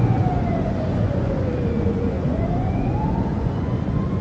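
A siren wailing slowly: its pitch falls for about two seconds, climbs back over the next two and a half, and begins falling again near the end, over a steady hiss.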